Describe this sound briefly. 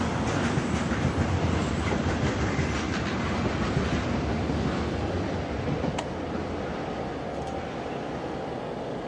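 Nohab-built DSB class MY diesel-electric locomotive's EMD 567 two-stroke V16 engine working hard as the locomotive pulls slowly away.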